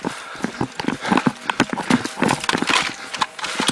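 Running footsteps and jostling gear of two police officers, picked up by their chest-worn body cameras: quick, uneven thuds and knocks, several a second.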